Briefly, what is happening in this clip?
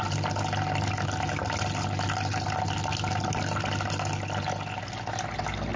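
Small homemade plastic-bottle fountain running.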